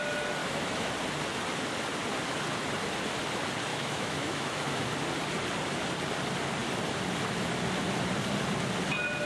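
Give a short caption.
A steady, loud rushing hiss like running water fills the scene as an Alstom Citadis tram moves slowly past.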